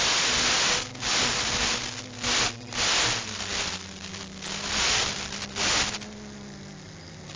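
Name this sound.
radio static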